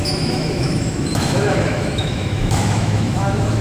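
A volleyball being struck during a rally, with two sharp hits about one and a half seconds in and again just under three seconds in. Brief high squeaks and players' voices sound around them.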